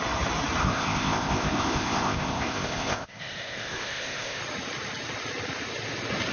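Motorcycle on the move: a steady rush of wind and road noise with the engine running underneath. The sound drops out for an instant a little past halfway and comes back slightly quieter.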